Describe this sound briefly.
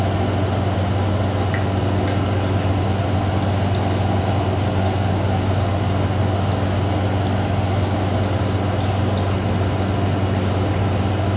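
Steady, unchanging low machine hum with a light hiss over it.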